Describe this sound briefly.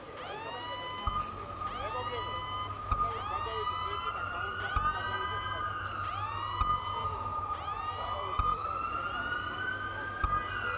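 Emergency vehicle sirens sounding together.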